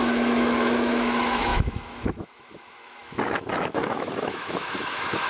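Chaoba 2800 2000-watt hand-held hair dryer blowing, its motor humming steadily under the rush of air. It cuts off about two seconds in and starts again about a second and a half later, the air now gustier and fluttering.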